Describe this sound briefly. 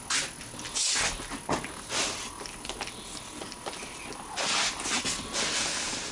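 Newspaper bedding rustling and crinkling in irregular bursts under moving pets, with scattered sharp clicks and taps.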